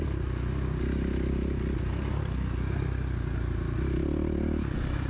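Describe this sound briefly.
Off-road racing engine heard from the vehicle's onboard camera, revving continuously, its pitch rising and falling as the throttle is worked through the course.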